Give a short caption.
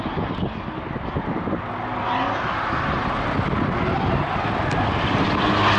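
Drift cars on track: engines revving, pitch rising and falling as the cars slide through a corner, over a haze of skidding tyres.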